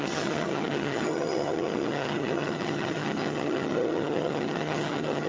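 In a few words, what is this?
train horn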